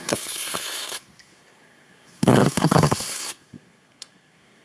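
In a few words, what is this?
welding shop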